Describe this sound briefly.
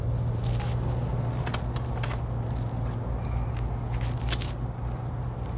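Steady low hum inside the BAIC BJ40 L's cabin, with a few scattered clicks and scrapes of handling in the interior.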